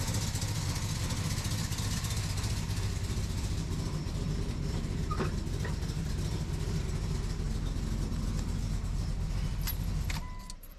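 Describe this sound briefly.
The twin-turbocharged 5.9-litre V8 of a 1999 Dodge Dakota R/T idles steadily through new Borla straight-through mufflers, a quiet, even exhaust rumble.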